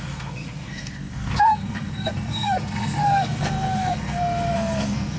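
Full-size Chevy pickup's engine running at low revs as the truck crawls over rocks, a little louder from about one and a half seconds in. Over it come several short high-pitched squeals, some sliding down in pitch and some held level, between about one and a half and four and a half seconds in.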